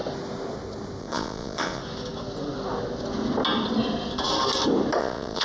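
Metal clinks and knocks of a VW Golf GTI gear linkage main shaft being fitted by hand to the car's underside: two sharp knocks, then a run of clinks and rattles from about halfway through.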